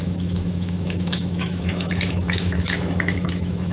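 A cat chewing a treat: a scatter of faint, crisp clicks of biting and crunching.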